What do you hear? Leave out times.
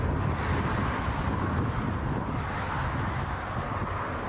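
Twin-engine jet airliner landing in a crosswind: a loud, steady rush and rumble of jet engine and air noise through the approach, touchdown and rollout.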